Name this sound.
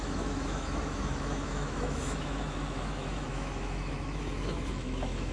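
excavator engine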